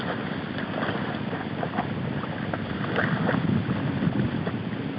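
Wind buffeting the microphone: a steady low rumble, with a few faint ticks.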